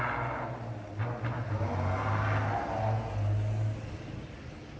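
A BMC 827 truck's diesel engine blares through a loud aftermarket exhaust as the truck pulls away. It revs in several surges and grows fainter after about four seconds as the truck moves off.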